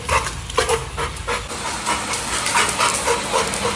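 Yellow Labrador retriever puppy panting hard in quick, uneven breaths, worked up after his owner has left home.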